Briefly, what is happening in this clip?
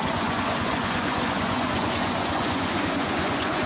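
Irrigation water running steadily through a field channel, an even rushing and trickling with no breaks.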